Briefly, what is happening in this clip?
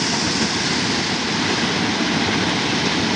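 Railway ballast cleaning machine at work: its machinery running while ballast stones are dug out, screened and carried on the conveyors, a loud steady din with the rattle of stone.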